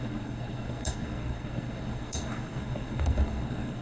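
Three sharp computer-mouse clicks, the second the loudest, as a chess move is made on screen; otherwise faint room tone.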